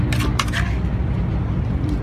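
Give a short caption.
A metal spoon scraping and clinking against the inside of a clay som tam mortar, scooping out the last of the papaya salad.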